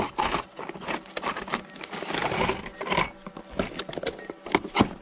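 Long steel screws rattling and clinking in a cardboard box as it is handled and opened, with the cardboard rustling; a few sharper clicks near the end.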